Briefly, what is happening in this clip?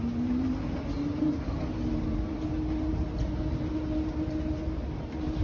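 Steady low rumble and hum of vehicles.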